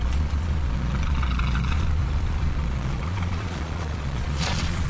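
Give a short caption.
Isuzu NKR58E tipper's 4BE1 four-cylinder diesel idling steadily.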